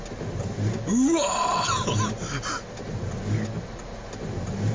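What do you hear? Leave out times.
Car on the road.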